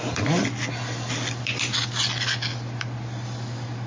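Scattered small clicks and taps as two rechargeable hand warmers are handled, over a steady low hum. Two clicks close together, about two seconds in, are the loudest.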